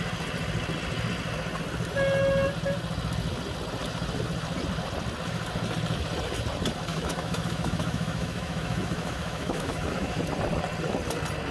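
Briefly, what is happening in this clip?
Miniature railway locomotive's engine running steadily as the train travels along the track.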